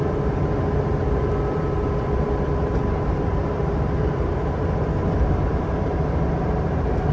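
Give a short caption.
Leyland Olympian double-decker bus with an ECW coach body cruising at steady motorway speed, heard from on board. The engine drone and road rumble hold steady, with a constant whine running through them.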